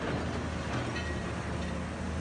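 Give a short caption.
Caterpillar 320B hydraulic excavator's diesel engine running steadily under load as its bucket digs through rubble.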